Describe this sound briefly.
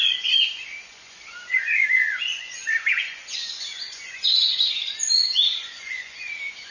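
Several birds singing and chirping continuously, many short high calls with rising and falling notes overlapping one another.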